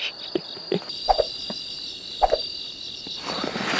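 Crickets and other insects chirping steadily in a high, pulsing chorus, with two short, lower sounds about a second apart.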